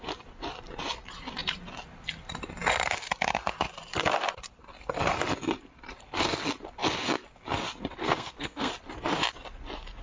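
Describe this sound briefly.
Frozen ice coated in buckwheat powder being bitten, crunched and chewed close to a clip-on microphone. The result is a dense, irregular run of crackles and crunches, with scraping as the frosty blocks are handled in a plastic tub.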